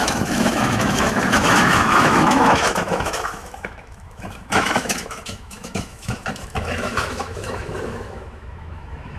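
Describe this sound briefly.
A 1980s rear-loader garbage truck at work: its engine and hydraulic packer run throughout.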